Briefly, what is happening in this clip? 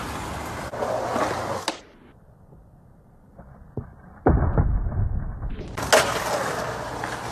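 Skateboard wheels rolling on concrete, broken by sharp clacks of the board popping, landing and hitting a plastic barrier.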